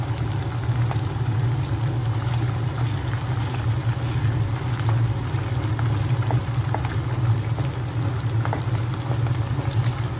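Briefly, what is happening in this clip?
Hot oil sizzling and crackling steadily in a kadai as curry leaves and slit green chillies fry in it, over a steady low hum.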